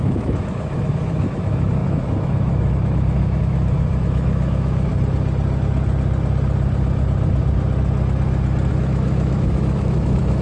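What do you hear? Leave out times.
McCormick Farmall H tractor's four-cylinder gasoline engine idling steadily.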